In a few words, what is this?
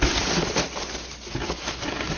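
packing peanuts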